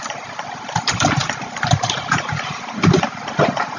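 Irregular clicks of computer keyboard keys typing a file name, over a faint steady background hum.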